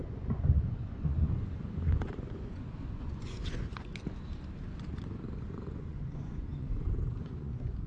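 Tabby-and-white stray cat purring as its head is stroked: a steady low rumble, with a few brief louder bumps and a short burst of crisp clicks about four seconds in.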